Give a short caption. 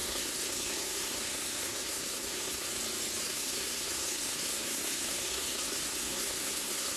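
Sliced white button mushrooms sizzling steadily in a nonstick frying pan over a steady low hum.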